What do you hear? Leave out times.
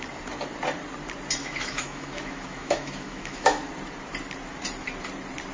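Ice cubes being spooned into a blender jar: about a dozen sharp, irregularly spaced clinks and knocks of ice and spoon against the jar, over a faint steady hum.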